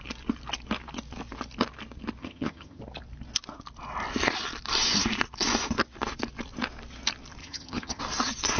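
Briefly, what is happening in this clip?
Close-miked chewing of spicy stir-fried chicken drumsticks: wet, clicking mouth sounds throughout.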